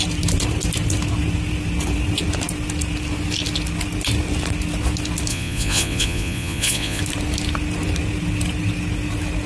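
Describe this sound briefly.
Water-soaked soap squeezed and crumbled by hand.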